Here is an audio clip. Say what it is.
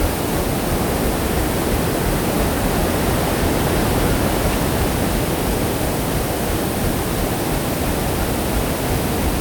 Soundscapes > Nature
2025 09 11 06h00 Foret dominale de Detain-Gergueil - Omni mode h2n Q4
Subject : Ambience recording of the Foret dominale de Detain-Gergueil using a zoom H2n in 4channel surround mode. Here combing the sounds into 2 channels in post. Date YMD : 2025 September 11 at 06:00 Location : Gergueil 21410 Bourgogne-Franche-Comte Côte-d'Or France Hardware : Zoom H2n. With a freezer bag to protect it against rain and a sock over it for a wind-cover. Mounted up a tree on a Small rig magic arm. Weather : Processing : Trimmed and normalised in Audacity, mixed the front L/R and back L/R into this "surround" recording. Notes : Tips : Multiple other recordings throughout the night.